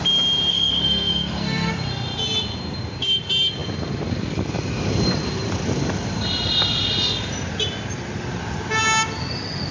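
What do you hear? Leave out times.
Busy city street traffic: motor scooters and cars running past, with several short horn toots.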